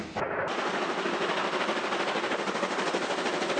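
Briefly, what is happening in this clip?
Steam locomotive hauling a heavy freight train past at speed: its exhaust and the rumble and clatter of the wagons' wheels on the rails. The sound changes abruptly several times where separate passes are cut together.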